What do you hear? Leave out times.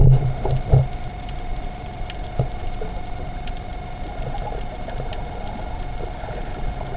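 Underwater sound picked up through a GoPro's waterproof housing.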